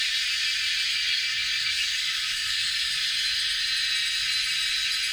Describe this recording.
Cicadas cry, Binaural recordings, Sony PCM D100+ Soundman OKM II